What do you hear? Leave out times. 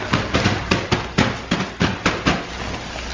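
Pine wood shavings being poured and shaken out of a crinkling plastic bag into a plastic tub.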